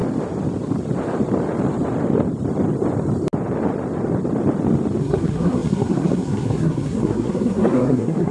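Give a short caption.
Wind buffeting the microphone over the steady wash of breaking surf, a loud, continuous low rumble with no pauses.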